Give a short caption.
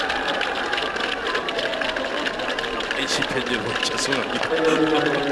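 Baseball TV broadcast sound of a ballpark.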